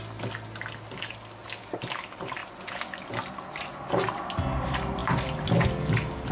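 Wet squelching of raw chicken pieces in marinade being squeezed and turned by a gloved hand in a glass bowl: an irregular run of short squishes and slaps, louder and more frequent in the second half.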